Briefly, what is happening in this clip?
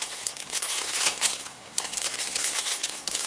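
Clear plastic parts bag crinkling as it is handled and rummaged, with light clinks of small metal parts.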